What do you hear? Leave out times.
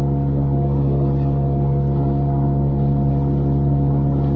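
A boat engine running steadily at constant speed, an even low hum that does not rise or fall.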